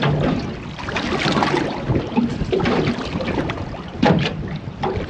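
Choppy sea slapping and lapping against a small boat's hull, with wind on the microphone. A few sharper slaps or knocks stand out, the loudest about four seconds in.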